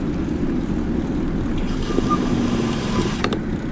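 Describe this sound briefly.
Steady low road rumble from a moving vehicle, carried through the microphone's suspension mount.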